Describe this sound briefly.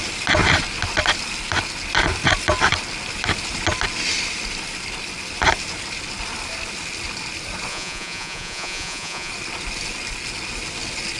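Bicycle riding noise heard muffled through an action camera's waterproof housing.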